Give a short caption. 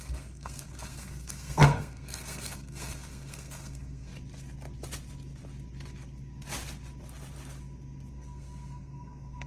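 A knife sawing through a braided challah loaf, the blade rasping back and forth through the crust, with the plastic bag under the loaf crinkling.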